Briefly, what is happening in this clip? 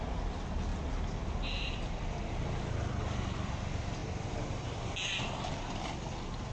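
Street traffic: a steady rumble of motorbikes and cars going by.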